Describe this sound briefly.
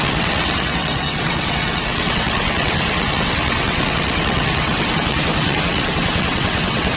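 Large sawmill band saw running steadily while Sonokeling rosewood boards are fed through and ripped, a dense, constant machine noise with a low hum underneath.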